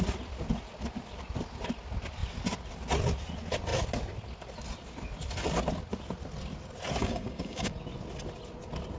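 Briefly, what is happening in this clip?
Cardboard boxes being handled, pulled open and dropped: irregular thumps and scrapes of cardboard.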